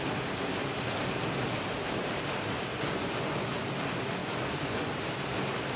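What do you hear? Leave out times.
Steady rain falling on dense garden foliage: an even hiss with a few faint drop ticks.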